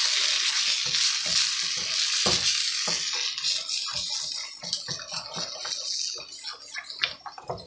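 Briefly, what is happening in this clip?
Spatula stirring thick cream of celery soup into sizzling vegetables in a metal saucepan.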